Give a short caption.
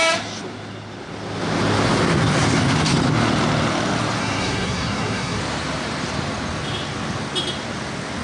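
Traffic passing close by on a highway: diesel trucks and motorcycles go by one after another, their engines rising and fading as each passes.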